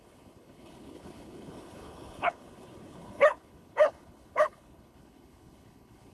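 Keeshond barking at a feather it fears: one bark about two and a half seconds in, then three quick barks about half a second apart, over a steady background rush.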